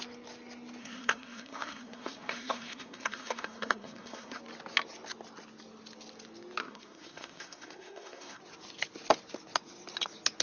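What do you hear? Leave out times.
Dry kindling crackling and popping on hot campfire coals as it smokes.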